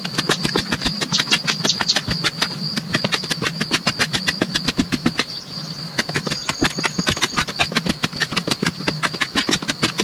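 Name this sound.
digging tool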